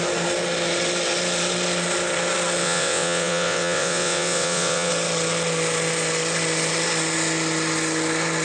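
Diesel engine of a Dodge pickup held wide open under heavy load as it drags a truck-pull sled. It runs at a steady high pitch, sagging only slightly.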